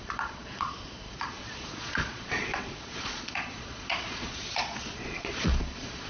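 Soft, wet mouth clicks and lip smacks, about ten irregularly spaced in six seconds, over near silence, with one duller knock near the end.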